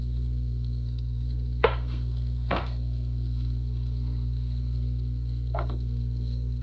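Over a steady low hum, a few handling sounds of clay work at a pottery wheel: a sharp click about one and a half seconds in, a duller knock just under a second later, and faint taps near the end.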